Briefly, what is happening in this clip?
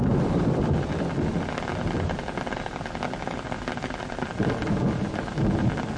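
Steady rain with low rumbles of thunder.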